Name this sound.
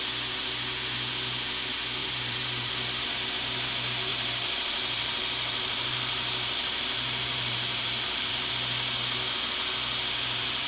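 belt grinder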